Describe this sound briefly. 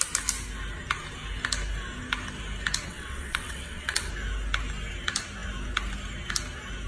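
Mechanism of a crawling toy soldier clicking.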